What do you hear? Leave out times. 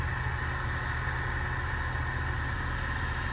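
An engine running with a steady low hum and a steady high whine above it.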